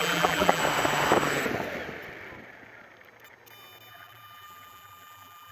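Quadcopter's electric motors and 11x4.7 APC propellers whirring as it sets down, with a bump about a second in. The whir then winds down and stops, the props spinning down after landing.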